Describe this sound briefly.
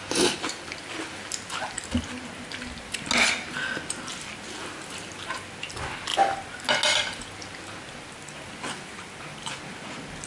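A person chewing and biting into raw vegetables, quietly, with scattered sharp crunches.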